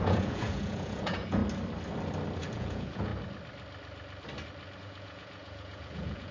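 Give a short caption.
John Deere 2038R compact tractor's three-cylinder diesel running steadily while its loader pallet forks slide under a steel landscape rake on a trailer deck and lift it off.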